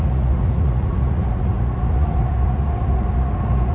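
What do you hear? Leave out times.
DAF truck's diesel engine and tyres heard inside the cab while driving: a steady low drone with a faint whine that drifts slightly in pitch.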